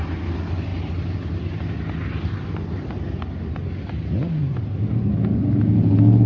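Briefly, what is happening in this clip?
Union Pacific diesel locomotive, pushing at the rear of a freight train as distributed power, running with a steady low drone over the rumble of rolling freight cars, fading as the train moves away.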